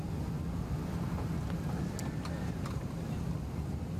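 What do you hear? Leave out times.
Airbus A380 climbing out after takeoff, heard from a window seat over the wing: a steady, loud, low rumble of engines and airflow.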